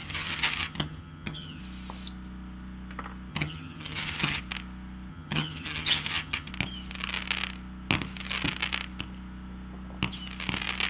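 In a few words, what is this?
firework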